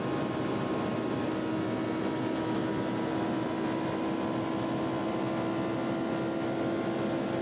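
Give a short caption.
Cabin noise of a Lamborghini Huracán travelling at over 300 km/h in seventh gear: its V10 engine held at steady high revs under a loud, constant rush of wind and tyre noise.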